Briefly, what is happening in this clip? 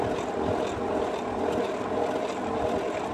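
A steady mechanical drone with a few held tones and no change in pitch, with faint knocks and rustles of handling now and then.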